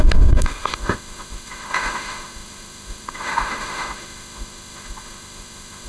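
A very loud knocking, rumbling burst lasting under a second near the start, then two soft splashes about a second and a half apart as a hooked fish is brought up beside a small wooden boat on a handline.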